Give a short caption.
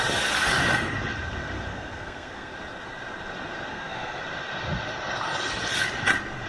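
Sea waves breaking on a beach.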